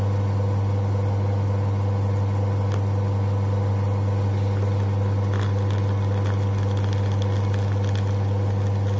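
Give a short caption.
MILESTO EM-30 espresso machine's pump running with a steady, even hum while it pushes water through the coffee to brew a shot.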